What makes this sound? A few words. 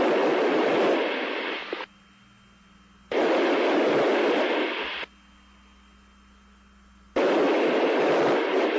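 static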